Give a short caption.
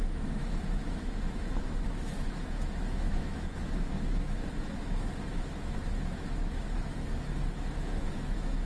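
Steady low rumble inside the cabin of a Boeing 787-8 taxiing after landing, engines at idle.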